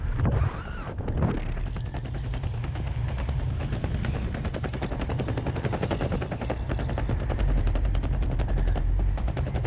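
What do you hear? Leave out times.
Wind buffeting the microphone of a skydiver's body-worn camera during the descent under an open parachute: a dense, rough rumbling flutter.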